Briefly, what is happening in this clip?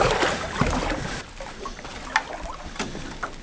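Water splashing and sloshing around a canoe as a person wades beside it in the shallows, with scattered short knocks against the hull.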